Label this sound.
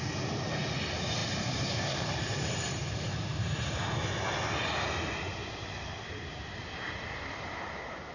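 jet airliner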